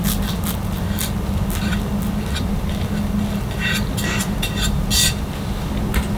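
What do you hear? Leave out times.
Metal offset spatula spreading chocolate whipped cream over a cake, giving scattered soft clicks and scrapes over a low steady hum.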